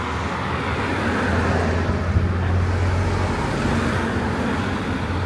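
Street traffic, with a motor vehicle's engine passing close by: its low hum grows louder to a peak about one and a half seconds in, then fades slowly.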